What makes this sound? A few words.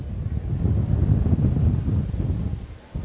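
wind noise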